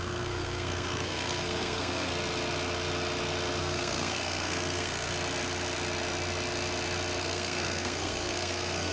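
Electric boat motor and its FET controller running steadily under way, a constant low hum with two steady held tones, over an even rushing noise.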